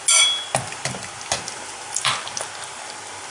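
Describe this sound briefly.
Metal carving fork clinking and scraping against a stainless steel pot while a boiled wild boar head is prodded and turned in its broth, with scattered sharp knocks.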